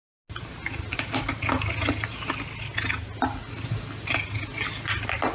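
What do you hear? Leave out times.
Cat biting and chewing on the bristles of a plastic paddle hairbrush.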